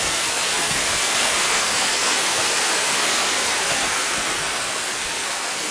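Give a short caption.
Low surf washing up a sandy beach.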